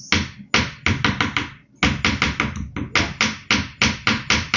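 Kitchen knife chopping green onions on a wooden cutting board: sharp knocks of the blade striking the board, a short run of about six, a brief pause, then a longer run at about five a second.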